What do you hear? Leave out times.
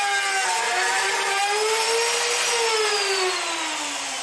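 Plunge router with a top-bearing pattern bit cutting a mortise slot in red oak plywood, following a masonite template. The motor whine starts at the outset.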